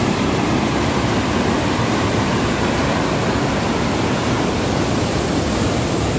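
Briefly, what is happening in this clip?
Waterfall cascading over rock ledges: a loud, steady rush of white water.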